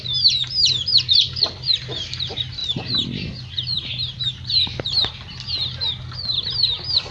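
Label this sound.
peafowl chick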